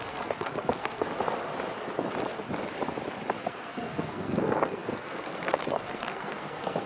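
Bike tyres rolling over park ramps, with scattered clicks and knocks from the bike and wind buffeting the handlebar-mounted microphone.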